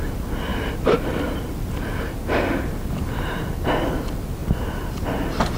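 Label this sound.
breathing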